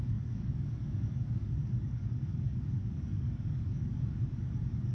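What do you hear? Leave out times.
Cabin noise inside a Boeing 787-9 in its climb after takeoff: a steady low rumble of the Rolls-Royce Trent 1000 engines and airflow, heard from a window seat beside the wing.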